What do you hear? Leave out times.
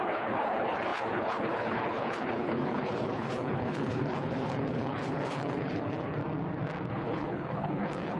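Loud jet noise from an F/A-18F Super Hornet's twin General Electric F414 engines.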